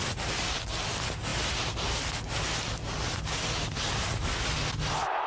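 Rhythmic swishing and brushing of snow as arms sweep through it to make a snow angel, pulsing about twice a second. It cuts off suddenly near the end, giving way to crowd noise.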